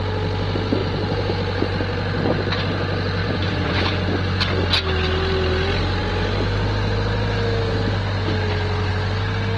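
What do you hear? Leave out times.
Gehl skid steer's diesel engine running steadily as the machine carries a round bale and a hay ring on its spear. Over it is a wavering whine.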